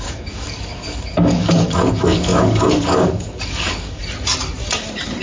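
Stone rubbing on stone: a hand grinding stone pushed back and forth over a flat grinding slab to grind a paste. The strokes grow stronger and come about three a second between one and a half and three and a half seconds in.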